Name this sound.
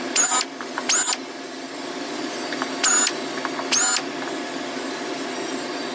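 air drill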